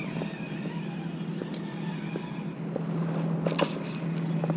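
Marine engine idling nearby: a steady low hum that swells slightly after about three seconds, with a few faint clicks near the end.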